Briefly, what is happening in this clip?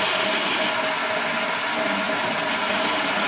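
Homemade wood lathe running with a steady whine while a hand-held chisel cuts a spinning wooden stair baluster, the scraping of the cut coming and going as the tool is worked along the wood.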